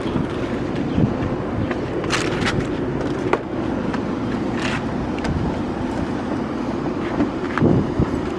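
A car's front bumper cover being carried and pushed into place on the front of the car: scattered knocks and clicks, the sharpest a little over three seconds in, over a steady hum.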